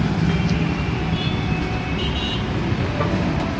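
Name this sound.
wooden boards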